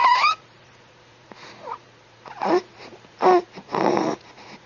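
A sleeping newborn baby making sleep noises: a high squeak at the start, then a series of short grunts and whimpers with quiet gaps between them.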